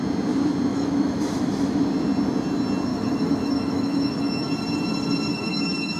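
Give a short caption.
Great Northern Class 717 electric multiple unit moving along the platform, with a steady low hum.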